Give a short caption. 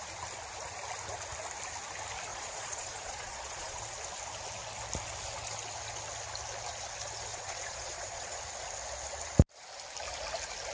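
Shallow creek babbling steadily over a bed of stones and cobbles.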